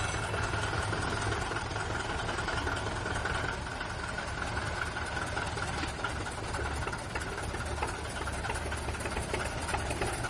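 An engine running steadily with a low rumble and a faint whine that fades out in the first few seconds, then a stream of sharp ticks in the second half.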